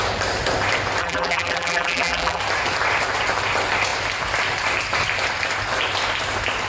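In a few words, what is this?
applause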